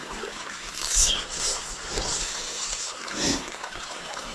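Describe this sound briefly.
Shallow river running over rocks, a steady rush of water.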